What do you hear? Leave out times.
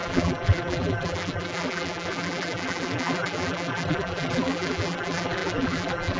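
Steady rushing of a rocky mountain river running with white water, with some uneven low rumble underneath.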